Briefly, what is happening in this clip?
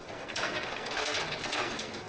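Coin pusher machine in play: mechanical clatter from the pusher with metal coins clicking and clinking against each other, several sharp clinks standing out.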